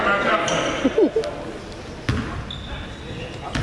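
Basketball being dribbled on a hardwood gym floor, several separate bounces. Shouted voices in about the first second, and a brief high squeak a little after the middle.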